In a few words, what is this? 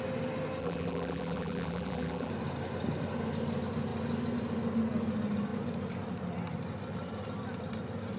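car engine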